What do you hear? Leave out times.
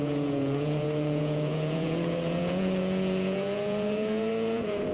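Dirt-track stock car's engine at racing speed, heard from a camera mounted on the car.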